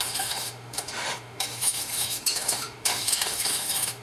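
Wire whisk scraping and rattling against the sides and bottom of a stainless steel saucepan while whisking a thin butter, cornstarch and milk sauce, in a run of quick uneven strokes that stops shortly before the end.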